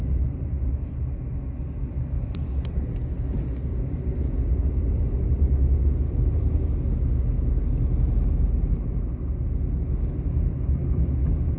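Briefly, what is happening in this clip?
Steady low rumble of riding in a moving vehicle along a street, swelling and easing slightly.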